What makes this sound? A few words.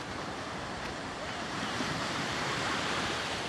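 ocean waves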